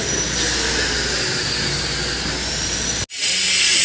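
Steady machinery noise with a faint high whine that drifts slightly in pitch. About three seconds in it drops out abruptly for an instant, and a louder, hissier running noise follows.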